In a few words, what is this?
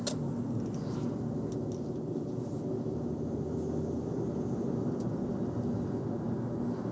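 car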